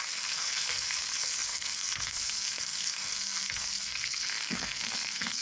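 Ribeye steak sizzling in butter in a stainless steel frying pan, a steady hiss with a few faint clicks.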